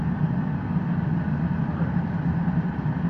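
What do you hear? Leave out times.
Steady low roar of a glassblowing hot shop's gas-fired burners and exhaust ventilation, running evenly without a break.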